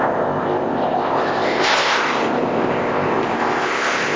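A large explosion, heard as a dense, steady roar with no single sharp bang. About two seconds in, a harsher, hissier noise sets in and runs on.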